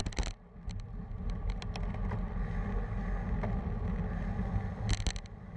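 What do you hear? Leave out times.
Steady wind and road rumble on a bike-mounted action camera as it rides at racing speed in a pack of road bicycles.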